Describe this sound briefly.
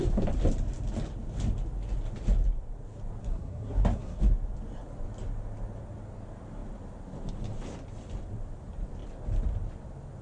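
Irregular knocks and scrapes of 2x4 lumber as a screwed-together rafter pattern is lifted and held against the roof framing for a test fit, with footsteps on a plywood floor and a steady low rumble underneath.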